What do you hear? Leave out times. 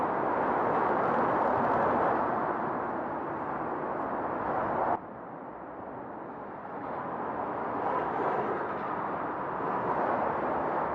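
Road traffic on an overhead roadway: a steady noise of passing vehicles that swells and fades.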